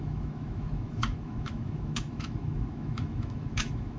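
Scissors snipping at a rubber band wrapped around a deer skull: a string of sharp, uneven clicks, with a heavier double snip near the end.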